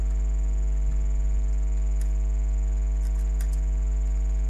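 Steady electrical mains hum picked up by the microphone, with a faint high whine over it, and a few faint computer-keyboard keystroke clicks about two seconds in and again around three and a half seconds in.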